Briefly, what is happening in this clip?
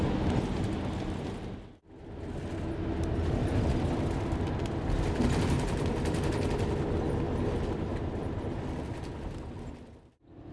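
Loud, steady rumble of a moving vehicle heard from inside the cabin: a low engine drone with road noise.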